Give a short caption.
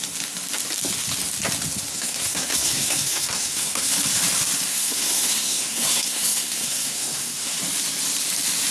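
Marinated beef steak sizzling on a hot grill grate over a wood fire, with many small pops and crackles.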